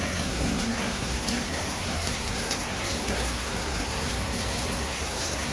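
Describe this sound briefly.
Heavy rain falling steadily on a wet concrete path and grass, with many separate drop hits heard through an even hiss.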